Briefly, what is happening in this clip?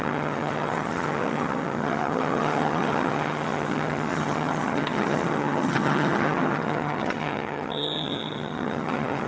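Ice hockey skates scraping and gliding on rink ice, heard as a steady hiss of noise.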